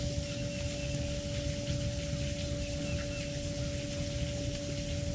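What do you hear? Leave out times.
Outdoor ambience.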